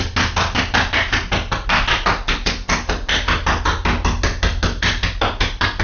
Sound effects > Human sounds and actions
Applause walking around room 4
Applaud, Applause, AV2, clapping, Rode, solo, XY